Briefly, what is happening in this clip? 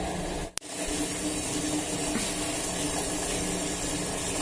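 Water for tea at a rolling boil in a steel pot on the stove, bubbling steadily, with a faint steady low hum underneath.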